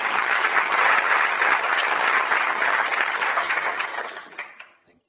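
Audience applauding, a dense patter of many hands clapping that fades and stops about five seconds in.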